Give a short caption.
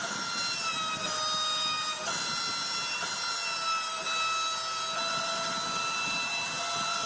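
CNC router spindle whining steadily as its round-nose bit mills grooves into a wooden board, over a constant hiss of cutting. The whine dips and rises slightly in pitch a few times as the load on the bit changes.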